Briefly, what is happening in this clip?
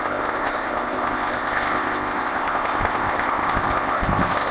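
Mercedes-Benz Actros 1841 MP2 tractor unit's V6 diesel engine idling steadily.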